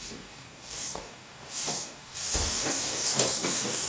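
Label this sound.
rubbing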